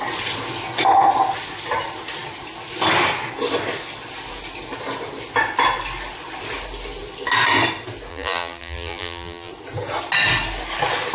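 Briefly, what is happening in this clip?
Dishes and cutlery being handled at a kitchen counter.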